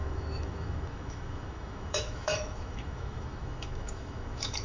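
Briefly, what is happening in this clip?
A few sharp clinks of a wire whisk and a ceramic mixing bowl knocking against each other and a stainless-steel jug as egg custard filling is whisked and poured.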